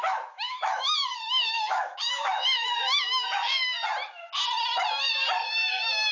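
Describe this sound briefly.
Italian greyhound howling in long, high, wavering cries, broken by a few short pauses.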